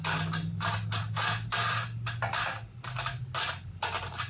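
Irregular light clicks and taps, a few a second, from fingers working and removing the top fitting of a metal backdrop stand.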